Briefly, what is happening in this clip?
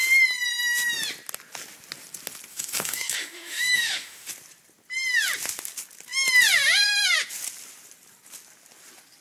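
North American porcupines calling in the mating season.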